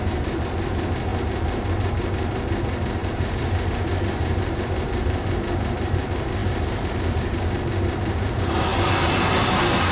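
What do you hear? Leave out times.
Massed match heads catching fire in a chain reaction.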